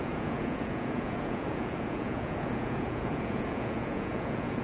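Steady hum and rush of a stopped N700-series Shinkansen train standing at a station platform, its equipment running while it waits to depart.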